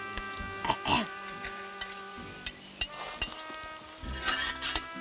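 Potato pancakes sizzling in oil on a wide cast-iron cauldron pan over a wood fire, a steady hiss broken by several sharp clicks and scrapes of a metal spatula against the pan.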